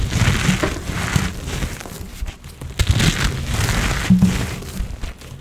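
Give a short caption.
Dry, crumbly blocks of reformed coloured powder being crushed.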